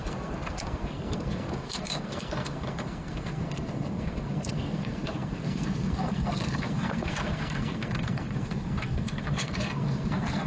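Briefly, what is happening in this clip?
Screwdriver driving screws into the metal case of an aftermarket Android car stereo, with scattered sharp metallic clicks and taps as the screws, bracket and unit are handled, over a low steady hum.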